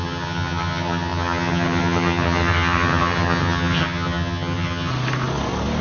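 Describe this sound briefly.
A motor vehicle engine running, a low drone that shifts in pitch several times, with soft squelching of hands working shampoo lather through wet hair.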